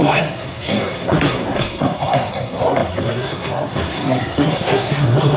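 Several people talking at once in a large hall, with a few short high squeaks scattered through.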